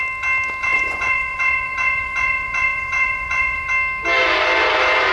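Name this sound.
train horn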